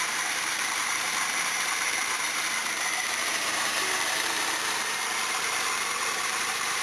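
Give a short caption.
Ford Cortina Mk4's 1.6 Pinto four-cylinder engine, fitted with a Weber 32/36 carburettor, running steadily.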